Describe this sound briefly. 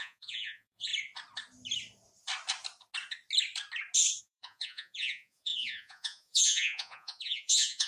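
Sheet of paper rustling and crackling as it is folded and pressed flat, in irregular short bursts with brief pauses between them.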